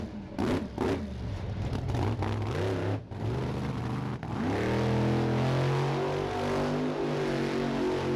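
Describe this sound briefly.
Monster truck built as a giant quad (ATV) with its engine revving hard.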